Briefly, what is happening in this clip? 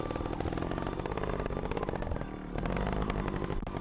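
Trials motorcycle engine at close range, revved up and down in short throttle blips as the bike crawls over dirt and rock.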